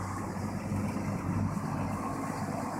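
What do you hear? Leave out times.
A scallop boat's engine running steadily under way, heard from inside the cabin, over the rushing of water and broken ice along the hull.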